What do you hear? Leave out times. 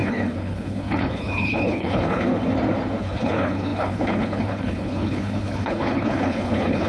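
Heavy diesel machinery running steadily as a crawler crane works a riprap rock bucket, with a Cat excavator alongside.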